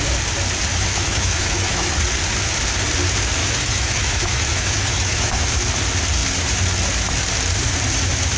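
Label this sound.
hiss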